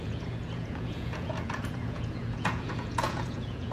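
A few light knocks and taps, scattered unevenly, over a steady low hum.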